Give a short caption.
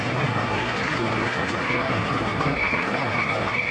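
Freight train cars rolling on the rails with steady wheel noise.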